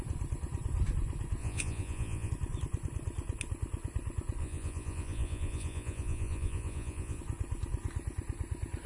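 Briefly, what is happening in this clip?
Motorcycle engine idling with a quick, even low thumping.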